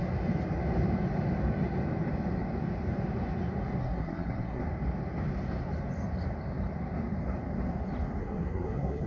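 ETR 421 'Rock' double-deck electric train crossing a bridge at a distance: a steady low rumble of wheels on rails that slowly fades as it moves away.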